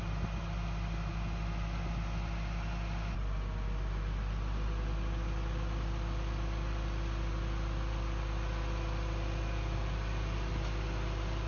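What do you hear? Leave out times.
A motor vehicle's engine idling: a steady low hum with a constant pitch under a wash of hiss.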